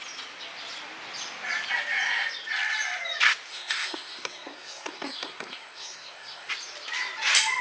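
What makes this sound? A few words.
handsaw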